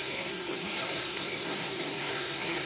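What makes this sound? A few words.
bandsaw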